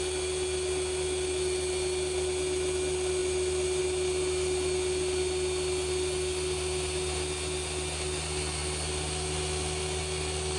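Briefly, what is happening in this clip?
Rupes LHR 15 random-orbital polisher running steadily, its foam pad working over car paint during paint-defect correction: an even motor whine that does not change.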